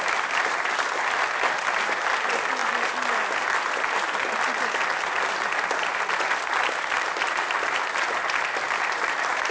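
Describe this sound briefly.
Concert audience applauding steadily, a dense crackle of many hands clapping.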